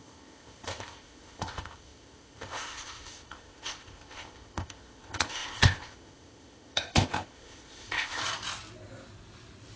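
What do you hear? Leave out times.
Handling noise of a plastic Lego model and the camera: irregular light clicks, taps and brief rustles of plastic, scattered with no rhythm.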